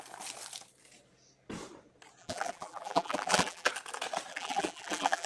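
Plastic shrink wrap crinkling as it is stripped off an Upper Deck hockey card blaster box, then the box's cardboard flaps rustling as they are torn open. The crinkling comes in a burst at the start, pauses, and picks up again with denser rustling and crackling about two seconds in.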